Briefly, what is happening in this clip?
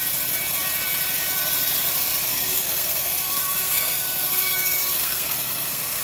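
Homemade bandsaw mill running steadily and ripping a teak board lengthwise: a constant machine hum under the hiss of the blade in the wood.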